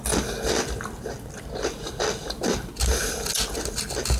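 A person chewing a mouthful of cucumber salad close to the microphone, with soft, irregular wet crunches. A plastic fork clicks against the takeout container near the end.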